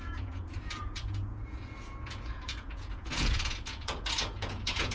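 Metal clicks and scrapes as a screwdriver works the remaining half of a snapped euro cylinder out of a swollen screen security door lock body, with one louder knock a little past halfway. The lock body is swollen and damaged, so the cylinder has to be wiggled free rather than sliding straight out.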